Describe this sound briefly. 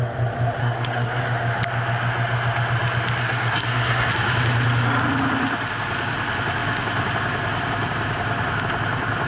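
Top-loading washing machine heard from inside its tub.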